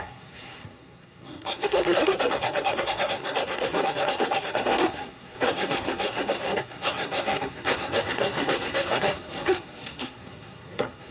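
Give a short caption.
Hacksaw cutting a hardwood block clamped in a bench vise, in quick, even back-and-forth strokes. The sawing comes in three bouts with short pauses between them, and the last bout is lower in pitch.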